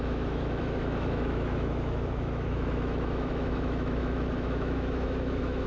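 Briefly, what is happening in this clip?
Motorbike engine running at a steady road speed, its pitch shifting a few times, over a steady rushing noise.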